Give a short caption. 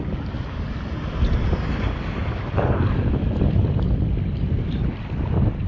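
Ocean surf swirling and breaking around a camera held at the water's surface, with wind rumbling on the microphone.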